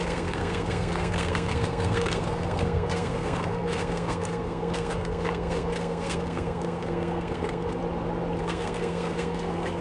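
Loose copper motor-winding wire crinkling and rustling in small irregular clicks as gloved hands crush it into a ball, over a steady low hum.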